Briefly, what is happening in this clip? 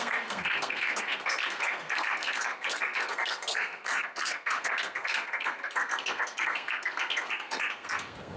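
Audience applauding: many hands clapping in a dense, irregular patter.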